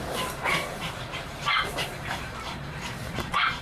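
A Pomeranian giving three short, high-pitched yapping barks, the second and third the loudest.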